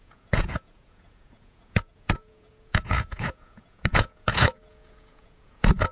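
Irregular knocks and scrapes, about a dozen over several seconds, some followed by a short ringing tone, as of someone clambering and handling things in a cramped dark space.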